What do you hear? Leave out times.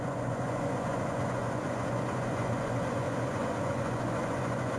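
Claas combine harvester and John Deere tractor engines running together as the combine unloads grain into a trailer on the move.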